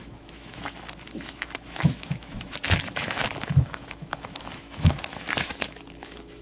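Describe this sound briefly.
A dog chewing and tugging at a newspaper: irregular crinkling and crackling of paper in its mouth.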